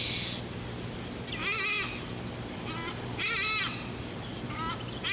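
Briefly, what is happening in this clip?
An animal calling.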